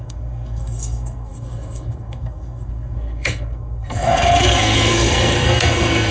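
A lathe is switched on: a sharp click a little over three seconds in, then the motor starts and runs steadily, spinning an ebonite blank in a 4-jaw chuck, with another sharp click about five and a half seconds in.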